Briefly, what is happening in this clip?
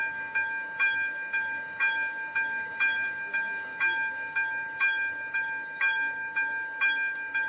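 Level-crossing warning bell switching on.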